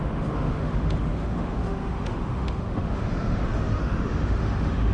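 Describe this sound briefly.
Steady city street ambience.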